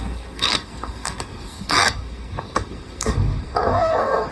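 Tiny kitten, about 24 days old, hissing in a few short bursts, then giving a longer raspy cry near the end, while it is held down for an injection.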